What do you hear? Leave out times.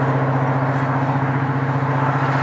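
A large diesel engine running steadily with a constant hum.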